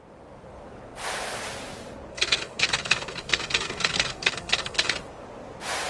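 A fast, clattering run of sharp typewriter-like clicks lasting about three seconds, set between swells of rushing noise before and after.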